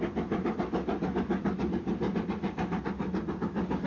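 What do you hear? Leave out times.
GWR 6100-class large prairie tank engine No. 6106 working a passenger train, its exhaust beating rapidly and evenly.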